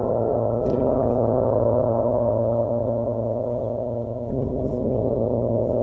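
Bifrost titanium gong and Water Gong ringing in a sustained, dense wash of overlapping steady tones. The gongs are struck again about a second in and again a little past the middle, each stroke renewing the swell.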